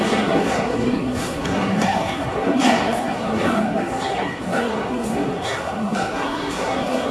The confucious temple in city of Tainan in Taiwan 台南孔廟 - 台南孔廟 以成書院 13音教學
A class teaching about the traditional 13 instrument for Confucius ceremony.
Tainan City, Taiwan, 7 May 2014, 20:20